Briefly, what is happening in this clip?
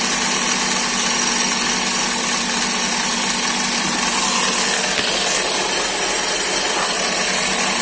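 Chevrolet Ecotec engine in a Chevy Aveo idling steadily on its first run after being swapped in. The mechanic hears a noise in it.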